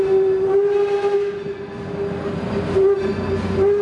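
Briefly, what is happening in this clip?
Passenger coaches of a steam train rolling slowly past on jointed track.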